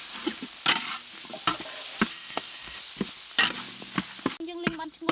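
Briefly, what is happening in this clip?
Onions and chili paste sizzling loudly in hot oil in a wok, the hiss slowly fading.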